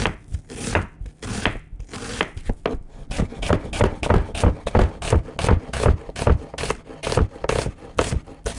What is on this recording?
Slicing and chopping onions on a wooden board with a stainless steel knife
Recorded with Zoom H4N , unprocessed
board, chop, chopping, cooking, food, kitchen, knife, onion, slice, slicing, vetegales, wood